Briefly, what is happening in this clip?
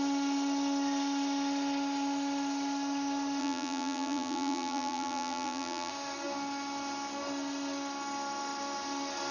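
CNC router spindle running at speed while its bit mills a clamped board.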